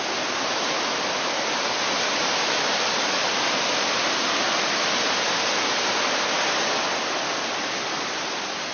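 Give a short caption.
Mountain stream cascading over boulders in small waterfalls: a steady, loud rush of water that swells slightly at times.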